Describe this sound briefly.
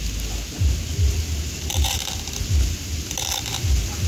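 Pink apple snail egg clutches being crushed under a thin plastic sheet, giving short crackling crunches at irregular intervals, mixed with the plastic crinkling.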